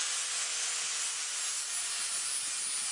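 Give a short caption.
Angle grinder with a flap disc grinding the steel head of a club hammer, shaping it into a rounding hammer.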